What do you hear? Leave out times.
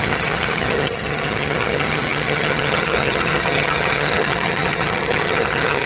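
Parsun 15 hp outboard motor running with its cowling off, a steady engine sound.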